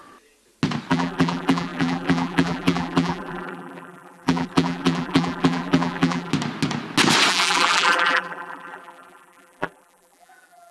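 Two bursts of rapid cannon fire from an M2 Bradley's 25 mm Bushmaster chain gun, about a dozen evenly spaced shots each at roughly four a second. They are followed by a louder blast that trails off over about a second.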